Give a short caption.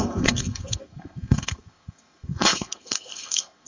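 Irregular clicks and knocks.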